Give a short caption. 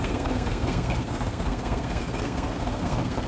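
Truck engine running steadily at low speed, a continuous low rumble, as the truck creeps forward.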